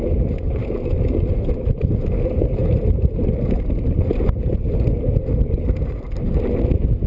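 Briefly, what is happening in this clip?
Muffled rumble of wind and a mountain bike rolling fast down a dirt and gravel trail, heard through the camera's housing, with a few sharp clicks and knocks from the bike as it runs over stones.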